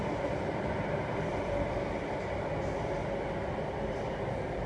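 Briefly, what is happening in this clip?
Alstom Metropolis C830C metro train running through a tunnel, heard from inside the car: a steady rumble of wheels and running gear with a steady hum of several held tones from the traction equipment.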